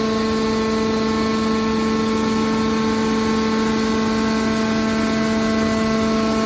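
Hydraulic power unit of a scrap metal baler running, a steady droning whine with a clear pitch that starts abruptly just after the start and holds unchanged.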